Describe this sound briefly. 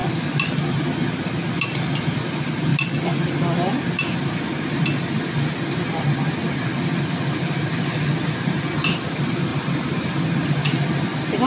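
An egg beaten in a ceramic bowl with a utensil.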